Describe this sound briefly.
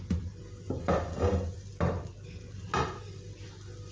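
Spatula scraping and tapping against a non-stick frying pan while slices of bread toast are turned in sizzling oil.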